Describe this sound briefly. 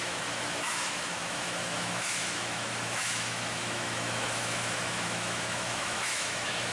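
Industrial vacuum-forming thermoformer running: a steady loud machine hum and drone, broken by about eight short, sharp hisses of air as the press cycles.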